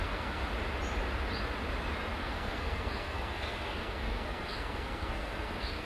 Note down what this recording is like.
unter schnur baum - stereofeldaufnahmen, im juni 08 - nachmittags, project: klang raum garten/ sound in public spaces - in & outdoor nearfield recordings